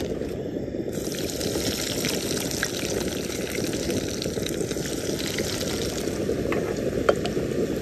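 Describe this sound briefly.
Breaded fish frying in hot oil: a steady sizzle with scattered sharp pops.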